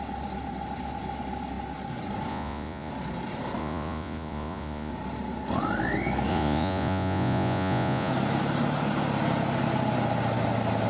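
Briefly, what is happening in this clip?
Big diesel tractor engines pulling flat out in a tug-of-war.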